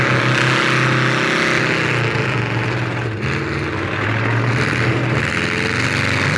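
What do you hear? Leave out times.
Full-size demolition derby car engines running and revving hard under load, their pitch rising and falling as the cars push against each other in the mud.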